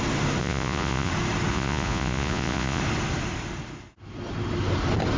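Steady outdoor background noise with a low hum, like passing traffic. After an abrupt cut, two sharp clicks about half a second apart as the Lexus GS350's driver door handle and latch are worked to open the door.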